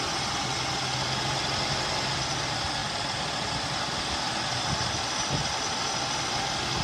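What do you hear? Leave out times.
A 1987 Lincoln Town Car's 5.0-litre fuel-injected V8 idling steadily, heard from over the open engine bay. The idle is even, with its earlier idle problem cured by newly replaced vacuum lines.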